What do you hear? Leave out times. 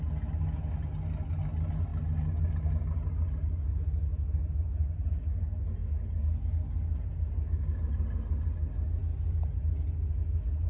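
1964 Pontiac GTO's 389 V8 idling steadily.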